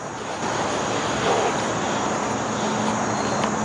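Steady outdoor background noise, an even hiss and rumble with no distinct events, with a faint low hum joining about halfway through.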